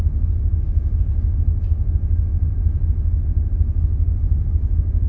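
Steady low rumble of a ship underway, heard inside its bridge, with a faint steady hum higher up.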